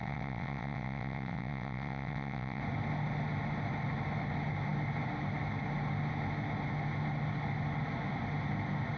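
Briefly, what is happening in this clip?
Freezer running: a steady mechanical hum with a strong low tone and an even whir over it, unchanging throughout.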